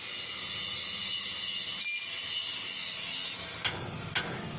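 Sharp metal knocks from work on a leaf-spring shackle and its bushing: one about one and a half seconds in, then three about half a second apart near the end, over a steady mechanical hum and hiss.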